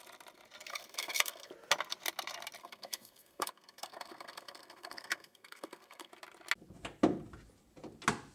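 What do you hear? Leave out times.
Sheet-metal refrigerator back panel and its screws being handled: scattered metallic knocks and clinks.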